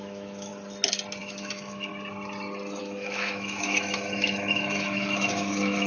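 Electric automatic sugarcane juice machine running with a steady motor hum while a cane stalk is fed into its rollers and crushed, growing a little louder in the second half. A sharp click comes about a second in.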